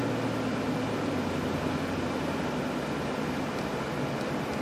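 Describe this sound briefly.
Car engine and tyre noise heard from inside the cabin while driving: a steady low hum over road noise.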